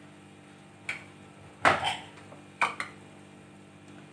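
Three short knocks of kitchenware on aluminium, about a second apart, as the open pressure cooker and its utensils are handled.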